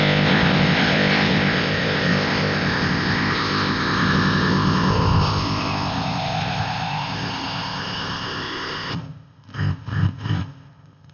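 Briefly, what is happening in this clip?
Super modified four-wheel-drive pulling truck's engine running hard at high revs as it drags the weight sled down the track.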